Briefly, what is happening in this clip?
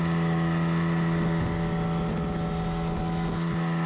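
A pair of outboard motors, one of them a Calon, running steadily at speed and driving a small boat across open water.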